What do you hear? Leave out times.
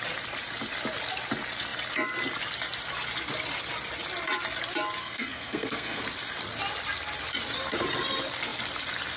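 Chicken pieces sizzling in hot oil in a metal pot as they are stirred, with irregular clinks and scrapes of the spoon against the pot.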